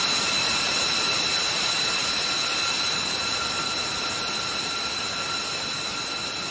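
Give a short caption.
B-2 Spirit bomber's jet engines running.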